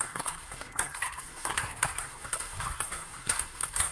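Table tennis rally: a ping-pong ball clicking off bats and the table, in quick, irregular clicks, some overlapping.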